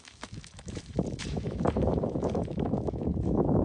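A large rock tumbling down a grassy, rocky hillside: a rumble of irregular knocks and thuds that starts about a second in and grows steadily louder as it comes closer.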